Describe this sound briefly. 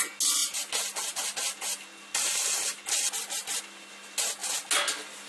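Arc welding on a metal tube frame: the arc crackles in many short, irregular bursts as joints are tack-welded, over a steady low electrical hum.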